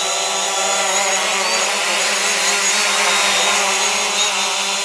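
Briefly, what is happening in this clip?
Hubsan Zino quadcopter's propellers whining as it hovers close by, a many-toned buzz with slight wavers in pitch as the motors adjust.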